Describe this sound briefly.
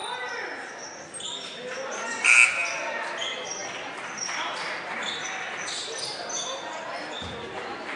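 Echoing gymnasium crowd chatter during a basketball game, with a basketball being dribbled on the hardwood floor.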